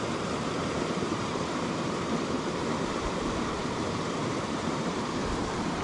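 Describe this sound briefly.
Steady rush of a small freestone mountain creek running over rocks and through a riffle.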